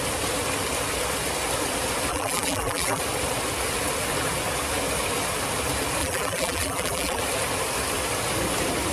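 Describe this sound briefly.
River water pouring over a small ledge: a steady, unbroken rush.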